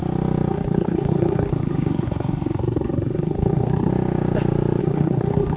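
Yamaha sport motorcycle's engine running as the bike pulls away and rides on at a steady pace. It makes a steady drone that gets a little louder about three seconds in. The rider finds its sound odd after the crash.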